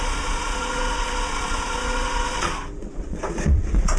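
Homemade antenna rotator's small electric motor, taken from a converted hand drill, running steadily through its gear drive with a whine, then cutting off with a click about two-thirds of the way in. A soft knock of handling follows near the end.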